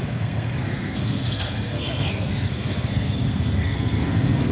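Outdoor background noise: a steady low rumble, with a few short bird chirps about one to two and a half seconds in and a thin high steady whistle after them.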